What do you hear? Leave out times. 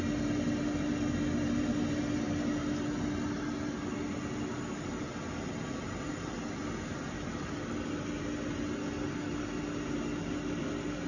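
Four-head 1325 CNC wood router running, a continuous machine noise with a steady tone.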